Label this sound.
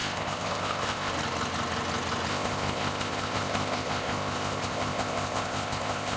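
lawn mower engine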